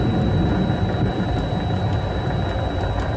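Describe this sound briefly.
Mini lathe running steadily under a light facing cut.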